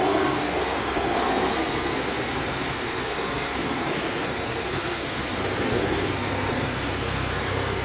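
Steady rushing noise of running water. A low engine hum comes in over the last couple of seconds and grows louder.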